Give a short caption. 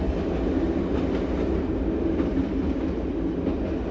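Diesel railcar running on the track as it arrives, a steady low rumble from its engine and wheels with repeated light clicks over the rails.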